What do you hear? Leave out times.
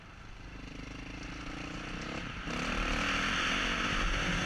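Dirt bike engine, heard from the rider's helmet camera, revving hard along the track and backing off the throttle a few times.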